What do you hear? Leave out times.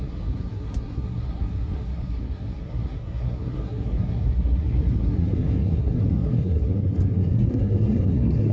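Jet airliner's engines and runway roll heard from inside the cabin during the takeoff run.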